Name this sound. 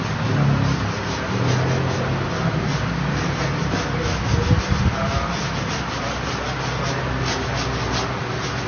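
pen on canvas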